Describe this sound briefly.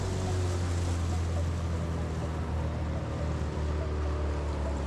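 Outboard motorboat engine running steadily under way, with water rushing past the hull.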